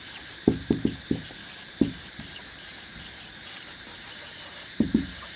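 Marker pen writing on a whiteboard: a quick run of short strokes in the first second and a half, another about two seconds in, and a couple more near the end.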